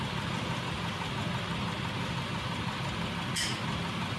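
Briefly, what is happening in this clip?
Homemade magnet-coupled crankshaft machine, driven by small DC electric motors, running steadily with a continuous mechanical hum and whirr.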